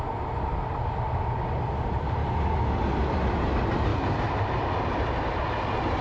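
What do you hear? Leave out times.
A train running past close by.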